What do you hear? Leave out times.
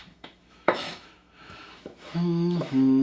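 Metal kitchen utensils clinking and knocking.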